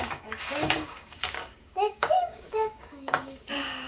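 A plastic mystery-ball capsule being pried apart by hand: a series of sharp plastic clicks and knocks as the halves work loose, with quiet voices between them.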